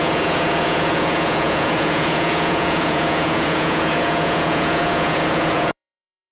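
Engine of an MHU-83 munitions lift truck running steadily at idle with a constant hum, until it cuts off suddenly near the end.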